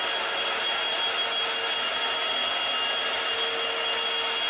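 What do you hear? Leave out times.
WDP4D diesel locomotive idling at a standstill: a steady, loud engine and machinery drone with a high-pitched whine held on top.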